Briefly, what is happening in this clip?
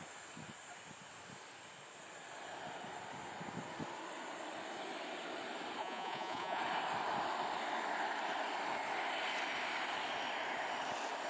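Single-engine light aircraft on a dirt airstrip.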